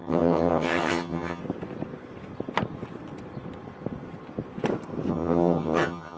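Someone climbing into the back seat of a car: rustling and shuffling, a single click about three seconds in, then a car door shut with a sharp thud near the end.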